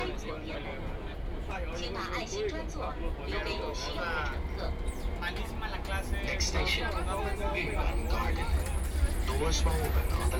Henan Road, Shanghai - Line 10 (Shanghai Metro)
from Laoximen Station to Yuyuan Garden Station, Binaural recording, Zoom H6+ Soundman OKM II